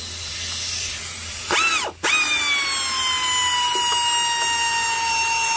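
Electric power tool motor whining: a short burst, a brief stop, then a steady run of about five seconds whose pitch sags slightly under load before it cuts off.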